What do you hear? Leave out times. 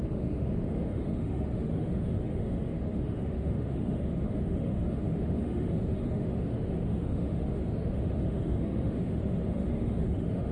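Steady low rumble of road and engine noise inside a Hyundai sedan's cabin as it drives along a highway.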